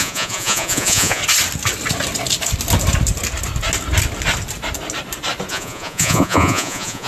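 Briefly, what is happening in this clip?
Dogs panting hard, with irregular scuffling and scraping as they bite and worry a snake on a concrete floor.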